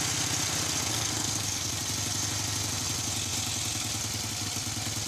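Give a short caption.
Honda Wave 100's single-cylinder four-stroke engine running at idle on its freshly cleaned and refitted carburetor, the idle mixture not yet adjusted.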